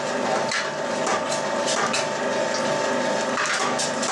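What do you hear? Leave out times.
Electric meat grinder running steadily with a motor hum, grinding chicken and fat through its finest plate.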